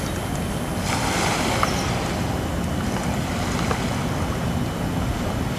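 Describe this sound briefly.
Steady outdoor noise by the sea, a low rumble of wind and distant water.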